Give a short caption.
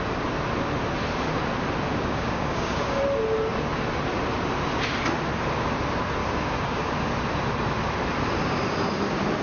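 Slow-moving subway work train passing in an underground station: a yellow diesel work locomotive towing retired R110A subway cars, with a steady rumble of wheels on rail.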